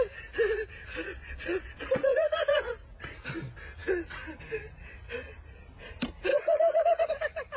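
Several men laughing in bursts of quick repeated 'ha-ha' pulses, with the longest burst near the end. There is a single sharp smack about two-thirds of the way in.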